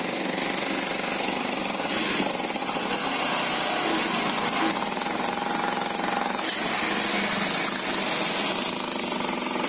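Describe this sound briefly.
Electric jackhammer breaking up concrete pavement, hammering continuously, with a portable Nishikawa gasoline generator running alongside to power it.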